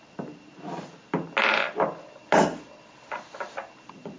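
Metal end caps of a three-piece ball valve being pulled off the center body and set down on a wooden tabletop: a string of clinks and knocks, the loudest about two and a half seconds in, then a few lighter clicks.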